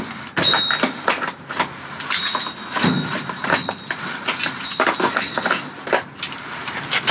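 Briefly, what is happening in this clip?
Plastic food packaging and containers rustling, crinkling and clattering as they are handled and sorted through in a dumpster, in a dense run of irregular clicks and knocks.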